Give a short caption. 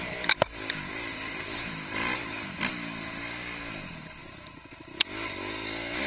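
Dirt bike engine revving up and falling back again and again as it is ridden over a rough trail, with sharp knocks and rattles throughout.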